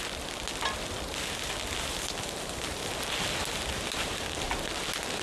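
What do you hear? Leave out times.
Small wood fire crackling in a portable box stove.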